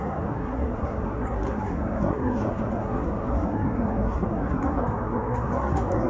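Outdoor ambience at a backyard bird feeder: a steady low rumble, with faint, short, high bird chirps scattered through it.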